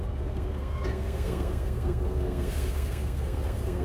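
Fishing boat's engine running with a steady deep drone; around the middle, a rustling hiss as the net's catch of crabs, shrimp and small fish pours out onto the deck.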